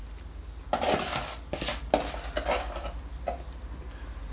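Small trowel scraping and clinking against a hand-held container as wet sand-and-cement mortar is scooped out and thrown into a ceramic pot: a series of short scrapes and clinks starting about a second in.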